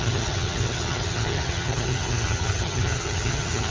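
Haas UMC 500SS five-axis CNC machining centre running between cutting operations: a steady low hum with an even hiss over it.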